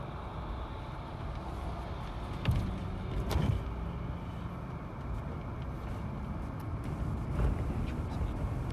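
Steady low rumble of a moving road vehicle, engine and tyres on the road, heard from inside the cabin, with a few short thumps around two to three seconds in.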